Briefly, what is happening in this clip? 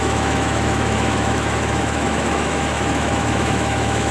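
Massey Ferguson 9500 Smart 58 hp diesel tractor engine running steadily, with a steady whine over it.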